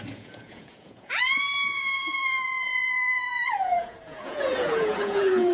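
A loud, high-pitched cry swoops up about a second in and is held on one note for about two and a half seconds. It then breaks into a lower tone that slides steadily down in pitch to the end.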